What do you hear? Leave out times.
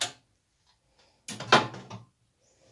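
Sheet metal and parts of a microwave oven being worked by gloved hands during teardown. There are sharp metallic clicks and knocks, and between them longer stretches of scraping and rattling as a steel panel is worked loose.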